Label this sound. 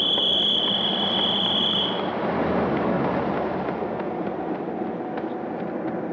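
whistle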